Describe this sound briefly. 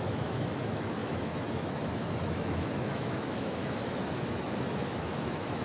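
A river in flood rushing past: the steady, loud noise of fast-flowing muddy floodwater.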